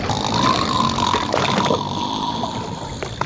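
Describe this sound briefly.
Sea water lapping around a raft, with a few light knocks.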